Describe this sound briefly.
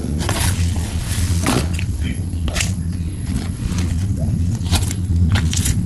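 Scissors snipping through begonia stems while the plants are pruned back.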